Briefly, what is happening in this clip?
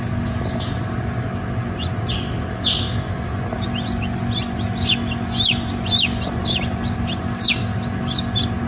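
Newly hatched chicks peeping inside an incubator.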